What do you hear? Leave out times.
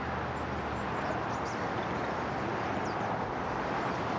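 Steady city traffic noise, with the low hum of passing vehicles' engines rising and fading a few times.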